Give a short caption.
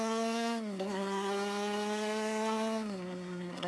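Motorcycle engine pulling hard uphill.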